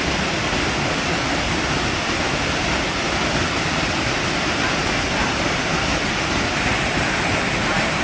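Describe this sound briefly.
Fast mountain-river rapids.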